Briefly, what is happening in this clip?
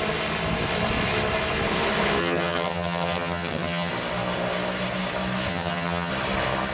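Beechcraft A90 King Air's Pratt & Whitney Canada PT6A-21 turboprop engines running steadily on the ground, propeller spinning, a constant hiss and hum with no change in speed.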